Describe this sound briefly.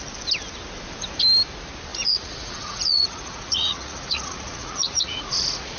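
Forest birds calling with repeated short chirps and downward-sliding whistles over a steady high-pitched insect drone.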